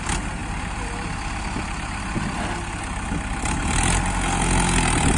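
Diesel engines of a Mahindra Arjun 555 DI tractor and a JCB 3DX backhoe loader running under load as the backhoe helps free the mud-stuck, loaded trolley. The engine sound grows louder about three and a half seconds in.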